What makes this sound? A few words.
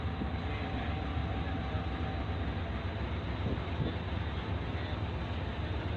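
locomotive engine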